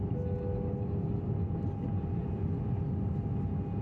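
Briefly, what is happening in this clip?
Jet airliner cabin noise on descent.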